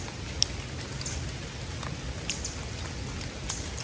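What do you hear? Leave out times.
Light rain falling, heard as scattered, irregular drip and patter ticks over a faint low steady rumble.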